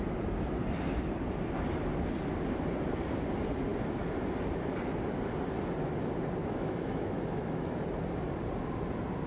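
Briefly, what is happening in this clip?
New York City subway train running through the station, a steady rumble of wheels on rails.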